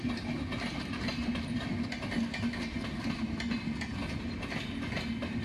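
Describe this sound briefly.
Bangladesh Railway intercity express coaches rolling past close by, a steady stream of wheel-and-rail noise.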